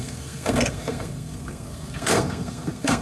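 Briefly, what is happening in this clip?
Hand tools clicking and knocking against copper refrigerant lines, several sharp separate strikes, over a steady machinery hum.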